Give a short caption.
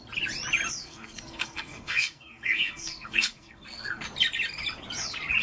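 Pet cage birds, budgerigars and crossbills, chirping and chattering together: a continuous stream of many short overlapping chirps, squawks and warbling calls.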